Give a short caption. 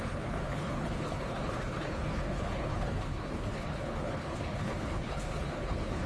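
Steady running noise of a dredge ship under way: a low engine drone mixed with the rush of the churning propeller wake, unbroken throughout.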